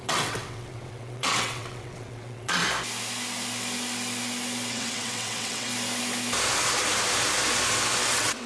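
Three sharp knocks about a second apart from a metal hook working a giant bluefin tuna's head. After them comes a steady hiss with a faint low hum, which grows louder about two-thirds of the way in and stops shortly before the end.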